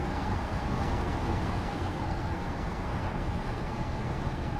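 Steady engine drone and road noise inside the cab of a 1977 Chevy C10 pickup cruising at about 70 mph, the engine turning a relaxed 1800 to 2100 rpm through its 700R4 overdrive transmission.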